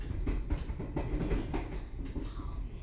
Western Line, Taiwan - Tze-Chiang Train
Zhongli Station to Taoyuan Station, Zoom H4n+ Soundman OKM II